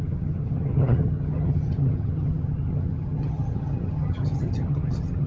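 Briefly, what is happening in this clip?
Steady low rumble of a Kintetsu 80000 series 'Hinotori' limited express train running at speed, heard from inside the passenger cabin, with faint clicks from the wheels on the track.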